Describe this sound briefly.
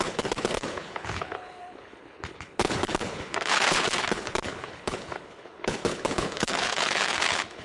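Broekhoff Magnum P.I. 288-shot compound firework cake firing in rapid strings of shots, its aerial bursts crackling.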